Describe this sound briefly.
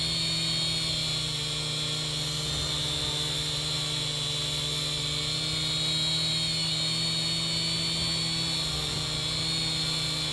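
Kaideng K70C quadcopter's motors and propellers running steadily in a hover, a buzzing hum with a high whine above it whose pitch wavers slowly as the motors adjust.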